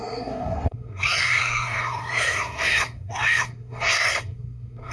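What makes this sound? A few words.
cat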